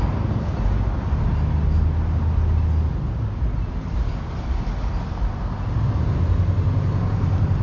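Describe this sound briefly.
Steady wind rumble on the microphone and tyre noise while riding a bicycle, swelling in a couple of stretches.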